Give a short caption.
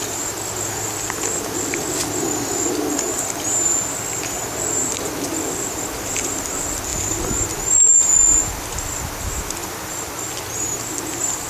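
A flock of small songbirds chirping: many short, high chirps keep overlapping, with a couple of louder ones now and then.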